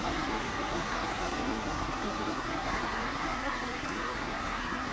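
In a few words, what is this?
vehicle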